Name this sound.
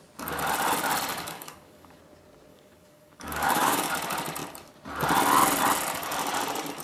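sewing machine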